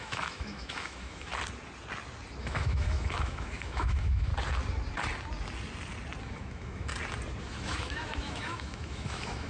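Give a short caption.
Footsteps crunching on a dirt and gravel path at a steady walking pace, with several low rumbles in between.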